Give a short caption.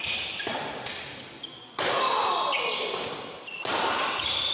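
Badminton rally in a large hall: rackets striking the shuttlecock about half a dozen times, each hit a sharp crack that rings out, with shoes squeaking on the court mat between hits.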